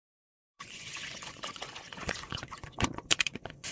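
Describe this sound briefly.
Budae-jjigae (Korean army stew) cooking in a pot.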